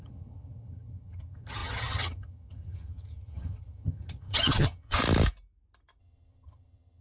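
Power driver run in short bursts, doing up the two small exhaust nuts on a Stihl MS170 chainsaw: a brief whir about one and a half seconds in, then two quick, louder bursts about four and a half seconds in.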